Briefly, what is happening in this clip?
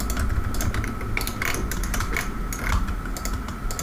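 Computer keyboard keys and mouse buttons clicking at irregular intervals, in short runs of keystrokes with pauses between. A faint steady high whine runs underneath.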